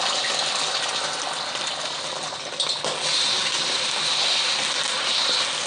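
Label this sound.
frying eggs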